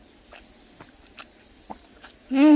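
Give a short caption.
Drinking and eating sounds: light mouth clicks and small sips from a metal camping pan.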